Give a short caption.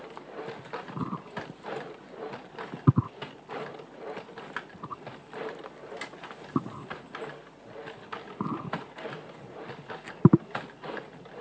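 Wandercraft exoskeleton walking: faint, irregular knocks and clicks of its footsteps.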